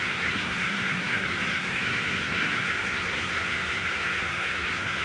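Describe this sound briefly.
Steady din of a large flock of broiler chickens peeping and chirping inside a poultry house, over a constant low machine hum.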